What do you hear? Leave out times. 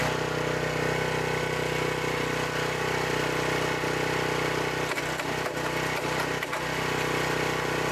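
Forest Master FM6DD direct-drive petrol wood chipper-shredder under load, its single-cylinder engine running steadily while fed branches and leaves are chipped with a continuous irregular crackle and rattle.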